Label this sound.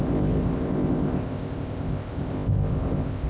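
rumble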